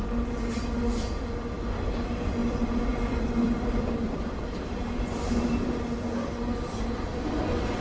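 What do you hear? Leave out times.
Freight train of autorack cars rolling past: a steady rumble of steel wheels on rail, with a steady droning tone over it and scattered sharp metallic screeches and clanks.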